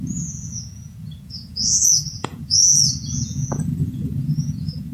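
Small birds chirping in short, high calls, loudest about two and three seconds in, over a steady low hum.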